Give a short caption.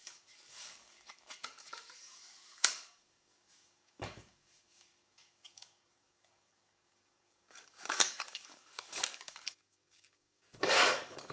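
Hand tools and bicycle crankset parts being handled: scattered metallic clicks, taps and a few sharp knocks.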